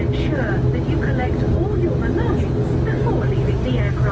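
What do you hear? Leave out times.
ATR 72-600 turboprop engines (Pratt & Whitney PW127M) running with their propellers turning, heard inside the cabin as a steady, even drone with a deep hum and several higher steady tones. Voices talk over it throughout.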